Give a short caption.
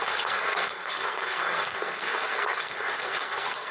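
Theatre audience applauding steadily.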